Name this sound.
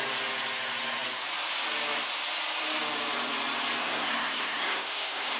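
angle grinder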